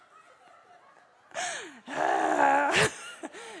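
A woman laughing, starting about one and a half seconds in after a short quiet pause, with breathy drawn-out laughs.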